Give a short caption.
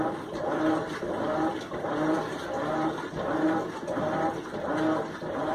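Whirlpool Xpert System Smart Load top-load washing machine in its wash cycle, the agitator working the clothes back and forth through the water.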